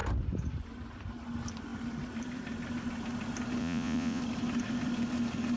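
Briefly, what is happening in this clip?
Holden Commodore engine idling just after starting, a steady hum with one strong low tone, while its power steering reservoir is empty of fluid.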